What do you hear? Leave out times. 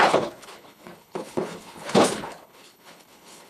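Snowmobile track and rear skid being worked out of the chassis by hand: irregular knocks, clunks and scrapes, with hard breathing from the effort.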